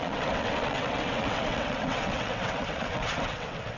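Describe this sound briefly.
SAR 620 class steam locomotive 621 'The Duke' sounding its chime whistle.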